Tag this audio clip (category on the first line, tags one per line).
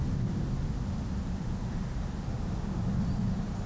Soundscapes > Nature
soundscape
nature
alice-holt-forest
natural-soundscape
weather-data
phenological-recording
artistic-intervention
field-recording
sound-installation
data-to-sound
modified-soundscape
raspberry-pi
Dendrophone